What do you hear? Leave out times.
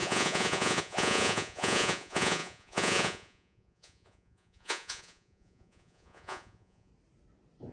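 Tokyo Marui AUG A3 airsoft electric gun (AEG) firing: a few single shots.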